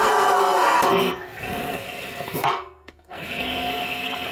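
Powered rivet tool setting large-head steel pop rivets: the motor whirs for about a second, then the rivet stem breaks with a sharp snap. This happens twice, and the motor starts a third pull near the end.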